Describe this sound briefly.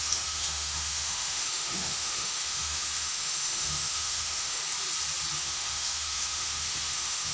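Kamote (sweet potato) sticks frying in oil and melted sugar in a wok, a steady sizzle, with a few short clicks and scrapes from the spatula stirring them.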